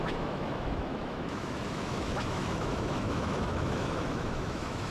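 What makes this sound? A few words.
ocean waves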